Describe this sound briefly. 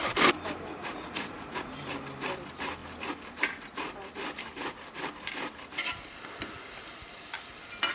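White cabbage being grated on a stainless steel box grater.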